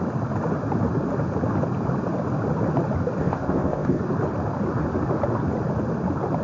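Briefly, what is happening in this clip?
Steady, dull rushing rumble of water heard through a camera held under the surface, with no high sounds in it.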